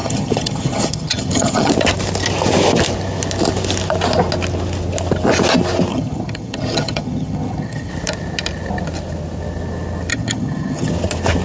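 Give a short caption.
Scattered clicks, taps and rustles of handling noise close to the microphone, with heavier clusters a few times, over a low steady hum.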